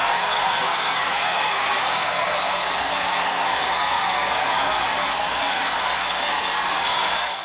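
Home crowd in an ice hockey arena cheering steadily after the home team's tying goal.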